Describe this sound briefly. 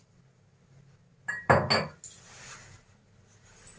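Metal spoon clinking and scraping against a stainless steel bowl as ginger-garlic-chilli paste is spooned onto raw chicken.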